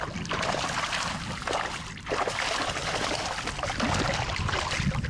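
Water splashing and lapping close by, with wind rumbling on the microphone that grows stronger in the second half.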